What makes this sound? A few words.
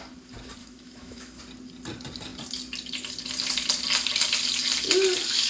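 water tap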